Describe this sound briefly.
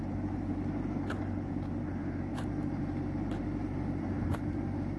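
New Holland Simba 30 mini tractor's three-cylinder diesel running steadily under load as it puddles a flooded paddy on cage wheels, growing gradually louder as it comes closer.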